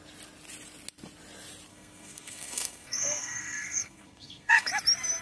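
An injured dog whining in high-pitched drawn-out cries, with a quick run of short yelps near the end.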